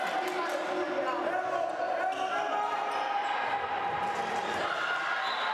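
A handball bouncing on a wooden sports-hall floor, with voices calling across the hall and the echo of a large hall throughout.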